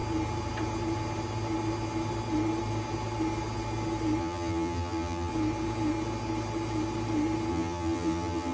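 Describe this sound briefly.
Electric mixer running steadily, beating cheesecake filling of cream cheese and condensed milk in a mixing bowl, with a steady motor whine.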